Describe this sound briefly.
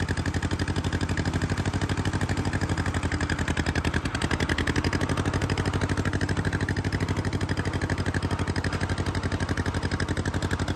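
John Deere 420W tractor's two-cylinder engine running steadily while the tractor is driven, with an even, unchanging beat.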